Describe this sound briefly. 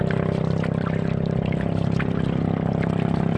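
Water splashing and trickling as a paddle works beside a small outrigger boat, over a steady motor hum.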